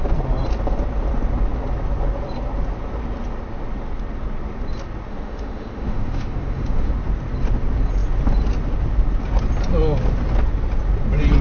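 A vehicle driving slowly over a rough desert gravel track, heard from inside the cabin by a dashcam: a steady low rumble of engine and tyres with scattered clicks and rattles. Voices come in near the end.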